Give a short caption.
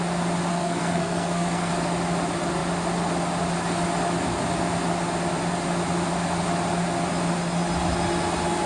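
New York City Subway R211A train standing with a steady hum.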